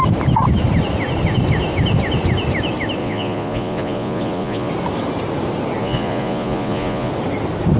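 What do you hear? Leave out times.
Wild turkey calling.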